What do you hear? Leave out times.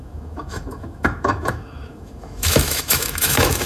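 Packaging being handled as the next knife is unwrapped.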